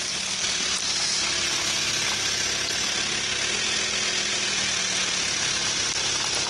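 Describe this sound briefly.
A steady low mechanical hum with an even background hiss and a few faint clicks, like a motor running at idle.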